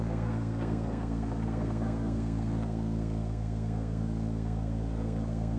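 Airboat's engine and large air propeller running steadily at cruising speed, a loud, even drone.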